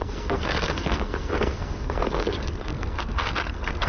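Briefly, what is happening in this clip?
Wind rumbling on the microphone, with many scattered clicks, taps and rattles from fishing tackle being handled, including a plastic lure box.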